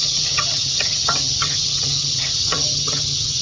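A metal ladle stirring snails in their shells in a steel pot, with irregular clinks and scrapes of metal and shell. A steady high drone of insects runs underneath.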